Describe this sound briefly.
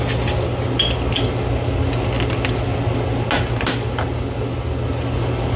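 Black-pepper grinder being twisted by hand, grinding peppercorns in a quick run of crackling clicks.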